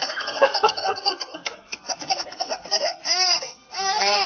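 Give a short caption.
A seven-month-old baby laughing hard, in repeated high-pitched squealing laughs and short giggles with brief pauses between bouts.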